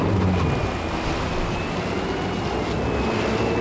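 Yamaha outboard engines of a 42-foot Freeman catamaran running under way: a steady drone with a faint high whine, over wind and water rushing along the hull, with a louder low rumble in the first second.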